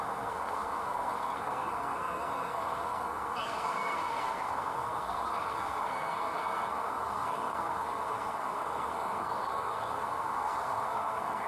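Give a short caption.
Black kite calling.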